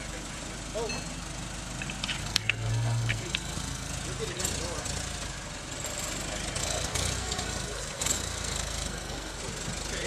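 Forklift engine running steadily with a heavy load on the forks, the note rising louder briefly about two and a half seconds in. A few sharp clicks and knocks sound over it.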